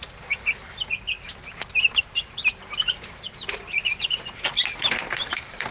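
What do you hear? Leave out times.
Young Aseel chickens peeping and clucking in many short, high calls.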